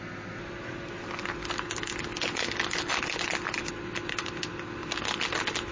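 Small plastic bag crinkling and crackling as it is picked up and handled, an irregular run of crackles starting about one and a half seconds in.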